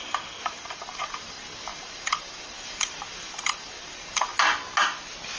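Scattered sharp plastic clicks and taps from a lift call button being pressed and handled, with two louder clicks about four and a half and five seconds in.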